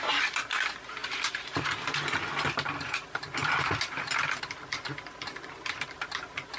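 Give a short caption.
Irregular clicks, knocks and rattles of the hard plastic wheels, chassis and gearbox of a New Bright RC Land Rover toy as it is handled and taken apart with a screwdriver.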